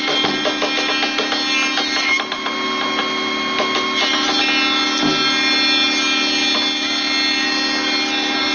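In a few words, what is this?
wood shaper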